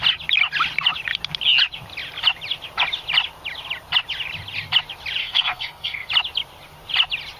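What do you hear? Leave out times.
Purple martin nestlings calling inside the nest gourd.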